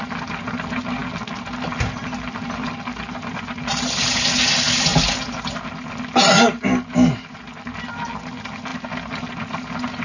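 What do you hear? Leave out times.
Ramen broth bubbling in a glass saucepan, with a utensil stirring the noodles and clicking against the glass now and then.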